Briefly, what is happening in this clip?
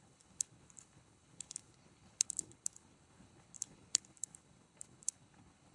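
Freshly lit tinder of dry grass and twigs crackling as it catches, with many irregular sharp pops and snaps.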